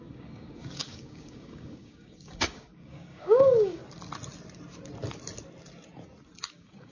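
Homemade slime being squished and worked by hand, giving scattered sticky clicks and small pops. A short hummed vocal sound, rising then falling, comes about halfway through and is the loudest thing.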